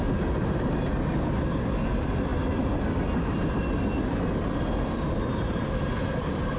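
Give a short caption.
Freight cars of a long freight train rolling past close by: a steady, loud rumble and rattle of steel wheels on the rails.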